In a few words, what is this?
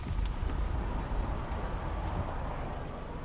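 car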